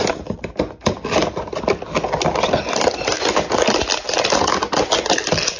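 Rapid, irregular clicking and rattling of hard plastic as a Rubik's Cube is worked loose from its plastic retail packaging.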